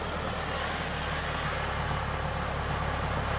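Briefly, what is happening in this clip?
John Deere 5525 tractor's four-cylinder diesel engine running under way.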